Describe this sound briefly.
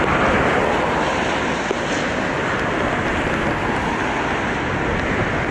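Steady jet roar from a Boeing 747 on final approach, mixed with gusty wind buffeting the microphone.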